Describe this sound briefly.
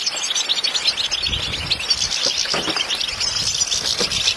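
A large flock of European goldfinches chirping and twittering all at once in a dense, continuous chorus.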